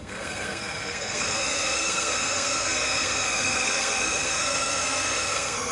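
Cordless drill boring a pilot hole into old steel with the bit biting into the metal, its motor whining steadily. The pitch steps up about one and a half seconds in as the trigger is squeezed further.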